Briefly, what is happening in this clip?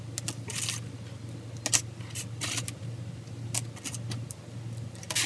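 Loose plastic Lego Technic pieces clicking and clattering as hands pick through and handle them on a tabletop.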